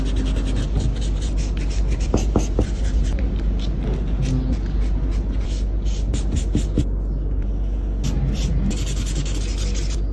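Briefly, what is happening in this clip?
Pen and marker tips stroking on paper.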